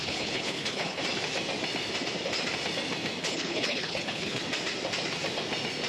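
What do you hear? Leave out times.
A JR Freight container train of Koki flatcars rolling past close by, its steel wheels running on the rails in a loud, steady rolling noise with no letup.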